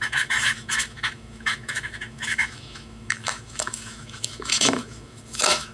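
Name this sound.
marker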